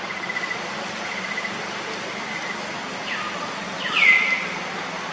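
Outdoor animal calls over a steady hiss: a short, rapid high trill repeating about once a second, and a sharp high chirp that falls in pitch about three and a half to four and a half seconds in, the loudest sound.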